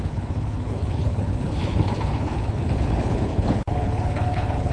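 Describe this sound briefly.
Diesel engine of a heavy truck tractor running under light load, its pitch rising and falling as the rig slowly maneuvers a long loaded log trailer.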